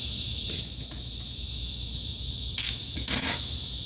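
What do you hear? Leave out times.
Scattered sharp clicks and knocks of a laptop's plastic and metal parts being handled during disassembly: screwdrivers set down and the display and upper chassis worked loose.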